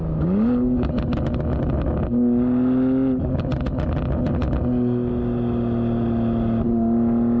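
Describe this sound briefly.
BMW M2 G87's S58 twin-turbo inline-six running through a TFL Italy catback exhaust with the valves open in Sport+. The engine note climbs and falls as the car accelerates, shifts and eases off, with several spells of rapid crackling.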